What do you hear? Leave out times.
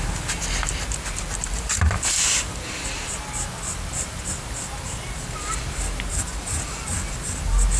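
Pencil scratching on paper in short sketching strokes, faint.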